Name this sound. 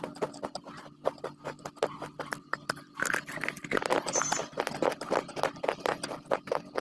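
clay crunching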